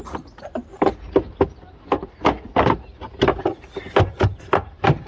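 Hard plastic air box housing knocking and clicking as it is worked loose and pulled out of a car's engine bay: a run of irregular sharp knocks and clicks.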